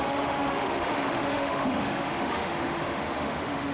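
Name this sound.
tractor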